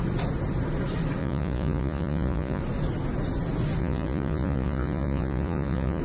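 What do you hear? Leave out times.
Water in a bathtub making a steady rushing noise with a low rumble underneath, unbroken throughout.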